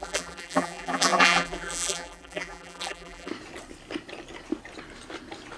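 A fork clinking and scraping on a ceramic plate: a string of light clicks, with a louder noisy stretch between about one and two seconds in.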